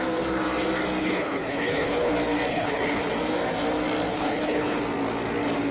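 Cracker Box inboard race boats running flat out on the course, a loud, steady engine drone whose pitch drifts slowly up and down.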